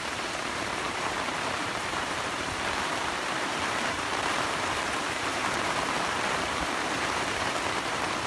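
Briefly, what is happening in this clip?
Heavy rain falling steadily, a dense even hiss.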